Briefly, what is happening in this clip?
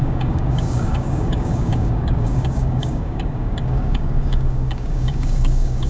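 Cabin sound of a 2021 Chevrolet Silverado's 3.0 L Duramax inline-six turbo diesel pulling the truck at road speed.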